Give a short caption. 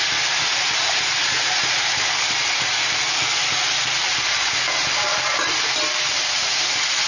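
Freshly added drumstick leaves sizzling as they fry in hot oil with onions, stirred with a slotted steel ladle that scrapes the pan now and then.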